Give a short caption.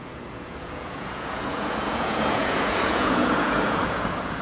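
A road vehicle passing by.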